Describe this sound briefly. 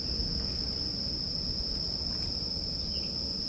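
Steady, shrill chorus of insects, a continuous high-pitched drone.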